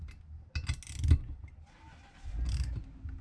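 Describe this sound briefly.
Click-type torque wrench ratcheting on the rocker box cover nuts of a Harley-Davidson Shovelhead cylinder head, with irregular sharp clicks and metal clinks as the nuts are tightened to about 13.5 ft-lb in a crisscross pattern.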